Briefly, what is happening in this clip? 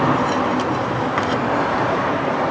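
Steady background vehicle noise.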